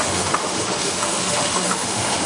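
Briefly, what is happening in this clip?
Medical gauze cutting and folding machine running.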